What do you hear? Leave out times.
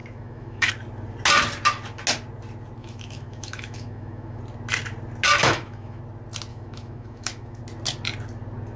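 Raw eggs being cracked open by knocking one against another over a mixing bowl.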